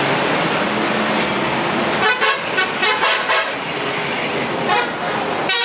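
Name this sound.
traffic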